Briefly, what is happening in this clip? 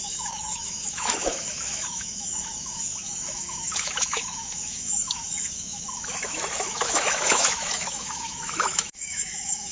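Riverside ambience: a steady high-pitched insect drone.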